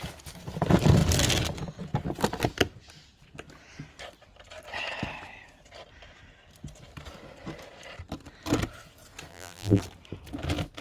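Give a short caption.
Ferrets moving about in a plastic tub and against a wooden box.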